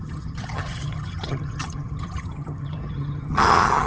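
Water lapping around the kayak, then a short splash about three and a half seconds in as the hooked small wels catfish thrashes at the surface beside the boat.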